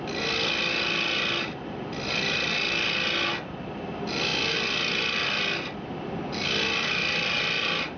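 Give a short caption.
A turning tool cutting a spinning wooden blank on a wood lathe during rough shaping.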